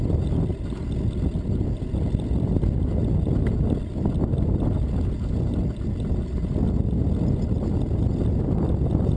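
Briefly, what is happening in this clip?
Steady low rumble of wind buffeting the microphone while cycling, mixed with bicycle tyres rolling on pavement.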